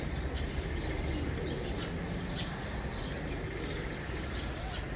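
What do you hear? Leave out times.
House sparrow chirping: short, sharp single chirps at irregular intervals, over a steady low background hum.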